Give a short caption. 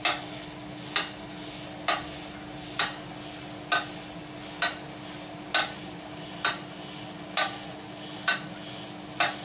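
Cylinder escapement ticking.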